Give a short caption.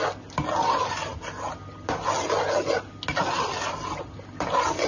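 A metal spoon stirring and scraping through thick masala in a large metal pot.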